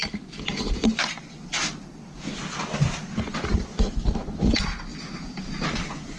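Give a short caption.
Irregular scuffs, knocks and clicks of someone moving about in a small stone room: footsteps and handling noise.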